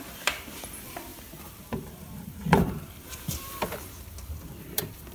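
Scattered light clicks and knocks of a vinyl picture disc being handled and set on a record turntable, with one heavier thump about two and a half seconds in.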